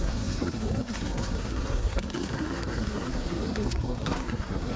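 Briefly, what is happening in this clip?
Mountain bike riding down a dirt trail, heard from an action camera on the bike or rider: steady wind rumble on the microphone, tyre noise on the dirt, and a few sharp knocks and rattles as the bike hits bumps.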